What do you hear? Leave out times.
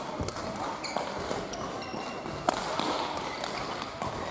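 Badminton rally.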